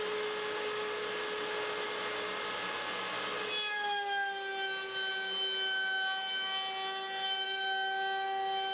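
Table-mounted wood router running with a steady high whine. About three seconds in, its pitch drops slightly and the tone grows stronger as the chamfer bit bites into the edge of a maple panel and the motor comes under load.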